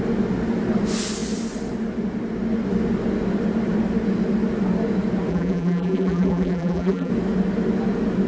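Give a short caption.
R44 subway train standing at a platform, its equipment giving a steady idling hum.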